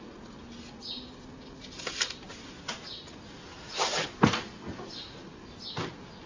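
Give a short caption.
Two people tussling on a bed: clothes and bedding rustle, with a few thumps.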